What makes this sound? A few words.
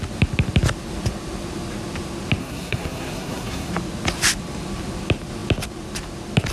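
stylus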